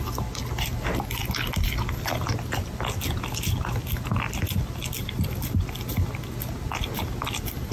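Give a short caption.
German shepherd puppy mouthing and chewing a piece of banana: faint, irregular wet smacks and clicks of its jaws and tongue.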